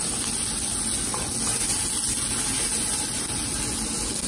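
Steady hiss with a few light clicks of a metal spatula against a non-stick pan and a ceramic bowl as fried paneer strips are lifted out and laid down.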